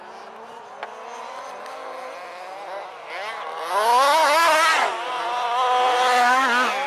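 Two-stroke petrol engines of 1/5-scale HPI Baja RC buggies racing, their pitch rising and falling as they rev and back off through the corners. From about four seconds in one buggy is loud and close, revving hard.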